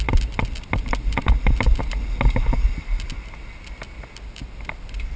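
Mountain bike rolling down a bumpy grass trail, heard from a helmet-mounted camera: irregular sharp knocks and rattles from the jolts over a low wind rumble. The knocks thin out for a couple of seconds past the middle and pick up again near the end.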